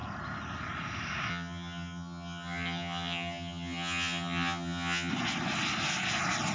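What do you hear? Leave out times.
Black Horse Viper XL's 100 mm WeMoTec Midi Evo electric ducted fan running at high power in flight.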